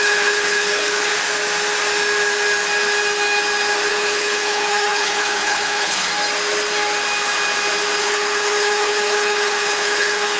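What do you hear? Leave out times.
DABEN CNC 50/70 router's spindle motor running with a steady whine as its bit carves a relief into a wooden block.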